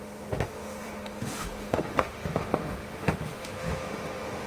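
Light, irregular clicks and taps of fingers working at a plastic rocker switch and its opening in an RV wall control panel, over a steady low hum.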